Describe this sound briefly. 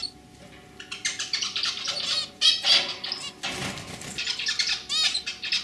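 Zebra finch singing.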